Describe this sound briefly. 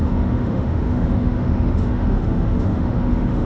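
Car travelling at highway speed, heard from inside: steady tyre and road rumble with engine hum.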